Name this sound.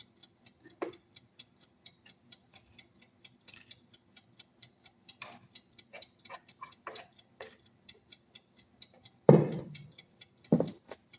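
ticking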